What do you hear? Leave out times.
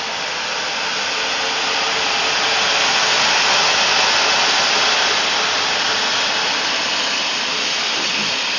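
Electric locomotive hauling passenger coaches past at speed.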